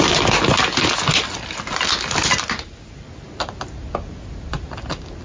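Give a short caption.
Plastic bag of grated cheese crinkling as handfuls are taken out.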